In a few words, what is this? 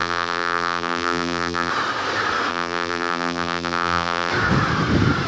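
freight train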